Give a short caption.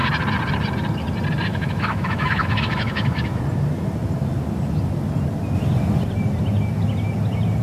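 Wild turkey gobbler gobbling.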